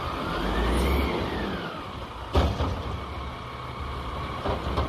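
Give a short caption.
WhiteGMC garbage truck with an Amrep automated side-loader arm.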